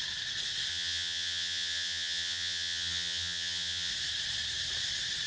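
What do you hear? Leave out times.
Steady, high-pitched drone of an insect chorus, unbroken throughout.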